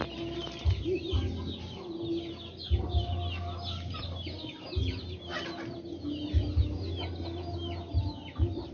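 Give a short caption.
Chickens.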